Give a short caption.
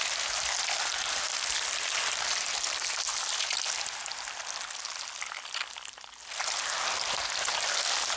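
A wet, squishy material being squeezed and worked: a dense crackle of tiny wet pops and clicks.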